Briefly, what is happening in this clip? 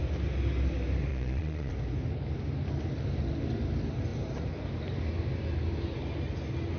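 Street traffic: cars running along a city road, a steady low rumble.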